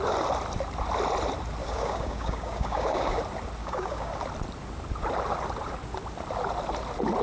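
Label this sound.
water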